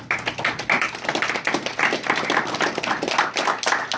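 Audience applauding: many hand claps overlapping, starting a moment in.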